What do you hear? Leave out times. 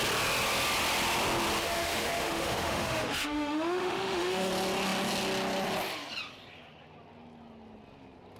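Two drag cars, one of them a Toyota Supra with a billet 2JZ engine and a 98 mm turbocharger. First the engines rev hard with tyres spinning in a burnout.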